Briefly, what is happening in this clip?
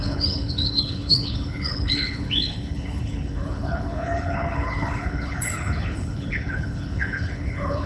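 Morning bird chorus: small songbirds chirping in quick runs of short notes, while a rooster crows several times. A steady low hum lies underneath.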